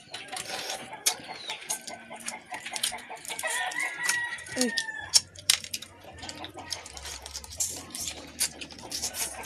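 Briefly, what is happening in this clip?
Chickens clucking and a rooster crowing, over repeated sharp clicks and cracks of boiled crab shells being broken apart by hand and eaten.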